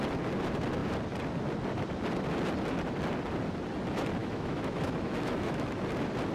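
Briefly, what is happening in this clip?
Loud, steady wind buffeting the microphone, over the wash of breaking surf.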